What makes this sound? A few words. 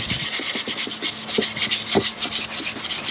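sponge rubbing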